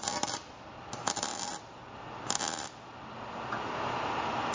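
Electric welding arc crackling in short bursts of about half a second, three times, with a fourth starting near the end: tack welds on a clamped metal frame.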